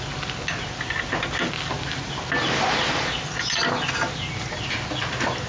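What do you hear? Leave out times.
Metal hand tools clicking and scraping on the exposed valve gear of a two-wheel tractor's single-cylinder diesel engine: scattered light metallic clicks.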